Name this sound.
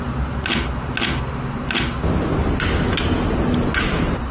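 keycap puller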